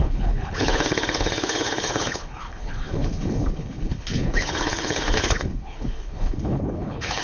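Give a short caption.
Electric gel blasters firing in full-auto bursts.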